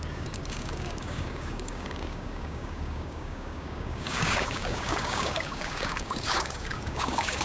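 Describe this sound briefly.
Steady rush of a shallow river.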